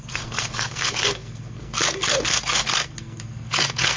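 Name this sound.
airsoft gun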